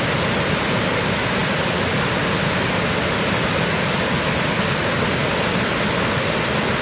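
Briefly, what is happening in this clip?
Water spilling over a low concrete weir, a steady rushing that does not change.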